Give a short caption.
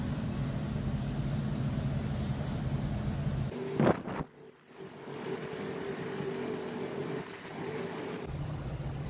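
Steady low drone of a motor yacht's engines under way, with wind and water noise.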